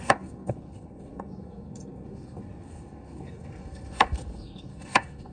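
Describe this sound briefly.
Knife chopping raw cocoyam into chunks.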